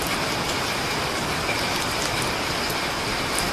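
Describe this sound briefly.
Steady rain falling, an even hiss with a few faint clicks scattered through it.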